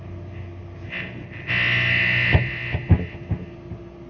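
Electric guitar rig making noise over a steady amplifier hum: a short buzz about a second in, then a louder buzz lasting about a second, followed by three sharp clicks.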